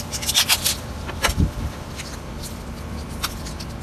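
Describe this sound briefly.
Hands handling adhesive-backed Velcro patches on a ribbed vent panel and fabric vest: short crackles and rustles of backing paper being peeled and patches pressed down, coming in three bursts.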